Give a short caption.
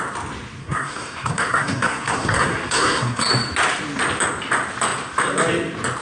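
Table tennis ball being struck by bats and bouncing on tables, many quick sharp clicks in rallies, with indistinct voices in the echoing hall.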